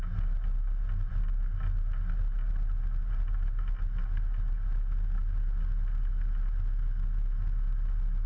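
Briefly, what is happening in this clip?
Ikarus C42's 100 hp Rotax 912 ULS flat-four engine and propeller running steadily, heard up close as the aircraft rolls along the runway.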